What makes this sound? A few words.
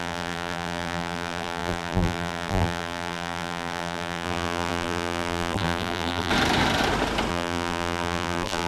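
siren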